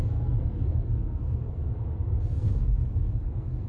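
Steady low road and tyre rumble inside the cabin of a Lynk & Co 01 plug-in hybrid SUV driving at cruising speed.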